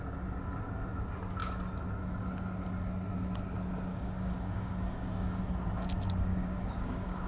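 A steady low machine hum, with a few light clicks and knocks as a plastic detergent jerrycan and measuring cup are handled.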